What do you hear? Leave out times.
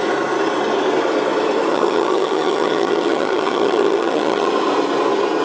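Radio-controlled scale construction machines running: a steady, even mechanical whir with no deep rumble and no sudden knocks.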